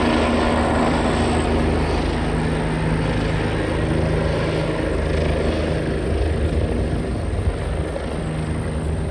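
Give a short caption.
Bell helicopter flying past low, its rotor and engine running with a steady low beat.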